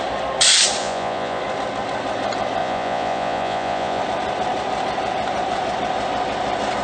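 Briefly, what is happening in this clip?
Norfolk Southern diesel locomotive running steadily as it rolls slowly past.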